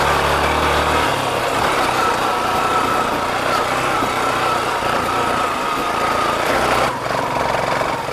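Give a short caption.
Yamaha FZ motorcycle engine running under load on a steep, rough off-road climb.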